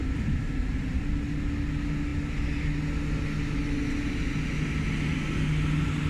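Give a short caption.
Electric S-Bahn train at the platform giving off a steady hum and whine from its onboard equipment over a low rumble.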